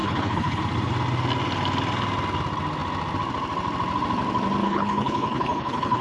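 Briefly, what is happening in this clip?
Royal Enfield Himalayan's single-cylinder engine running as the motorcycle moves off slowly, heard from the rider's seat.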